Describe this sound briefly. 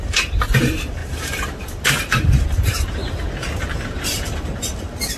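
Scattered light knocks, clinks and scrapes of gloved hands handling the Dutch oven and grill gear.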